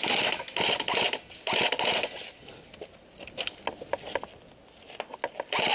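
Airsoft guns firing on full auto: three short bursts in the first two seconds or so, a few scattered single shots, then a longer burst starting near the end.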